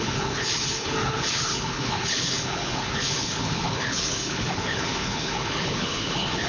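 Napkin tissue packing machine running steadily, with five short hisses of compressed air roughly a second apart as its pneumatic cylinders cycle.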